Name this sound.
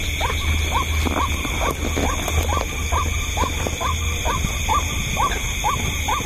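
waterhen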